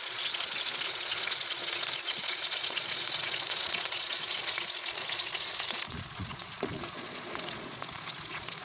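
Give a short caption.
Chapli kababs frying in shallow oil on a large flat iron griddle over a wood fire, sizzling steadily.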